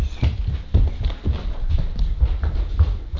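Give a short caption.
Footsteps of people running across a hard wood-look floor, a quick, uneven series of thuds.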